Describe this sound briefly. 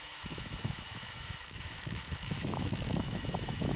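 Open-face spinning reel on an ultralight rod being cranked through a retrieve: a thin, high gear whine that comes and goes with the cranking, with mechanical ratcheting. An uneven low rumble runs underneath.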